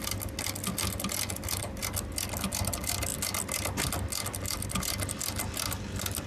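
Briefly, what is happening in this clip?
Refrigeration condensing unit's Tecumseh compressor running with a steady hum while not pumping, a mechanical failure in the owner's view.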